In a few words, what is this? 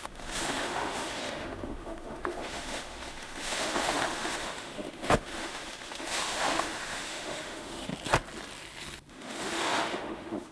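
sponge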